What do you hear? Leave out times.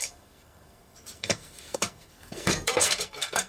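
Metal clinks, taps and clanks of a wrench and loose parts as an old air-compressor motor is taken apart.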